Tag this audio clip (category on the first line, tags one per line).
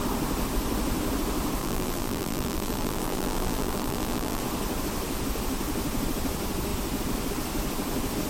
Soundscapes > Nature
Dendrophone
field-recording
soundscape
phenological-recording
nature
sound-installation
natural-soundscape
artistic-intervention
alice-holt-forest
weather-data
raspberry-pi
data-to-sound
modified-soundscape